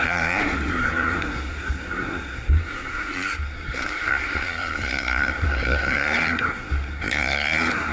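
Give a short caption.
Kawasaki KX250F single-cylinder four-stroke motocross engine heard from the rider's own helmet camera, revving up and down through the gears under race load, with wind noise and occasional thumps.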